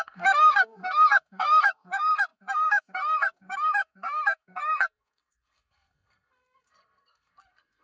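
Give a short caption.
Canada goose honking.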